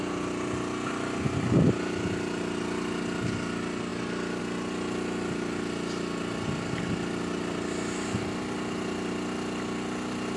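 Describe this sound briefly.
A fishing boat's engine running steadily, a constant low hum.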